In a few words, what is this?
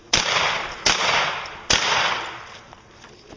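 gun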